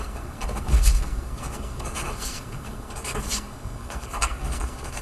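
Marker pen writing on paper: short, irregular scratchy strokes as words are written out. A soft low thump about half a second in.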